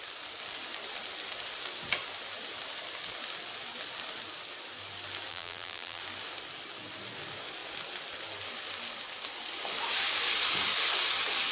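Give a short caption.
Chopped onions, capsicum and tomatoes sizzling in oil in a nonstick kadai while a spatula stirs them, with light scraping clicks.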